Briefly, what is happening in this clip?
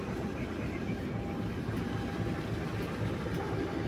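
GE CC201 (U18C) diesel-electric locomotive standing with its diesel engine idling, a steady low rumble with a faint hum running through it.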